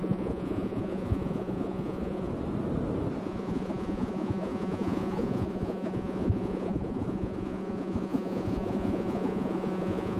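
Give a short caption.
Rough sea surf breaking on a sandy beach in strong wind, with the wind buffeting the microphone. A loud, steady rushing noise with a heavy low rumble.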